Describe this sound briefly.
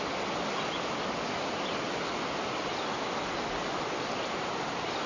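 Shallow mountain stream flowing, a steady rush of water.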